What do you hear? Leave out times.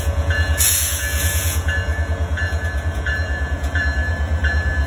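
Canadian Pacific diesel locomotive rolling slowly past with a deep, fast-pulsing engine rumble.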